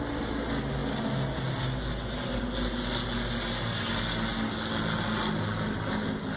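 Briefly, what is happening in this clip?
Steady drone of a Lancaster bomber's four Rolls-Royce Merlin piston engines, mixed with the engines of two propeller fighters flying with it in formation.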